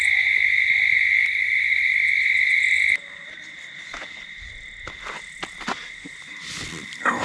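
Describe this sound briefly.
Crickets trilling steadily in the evening.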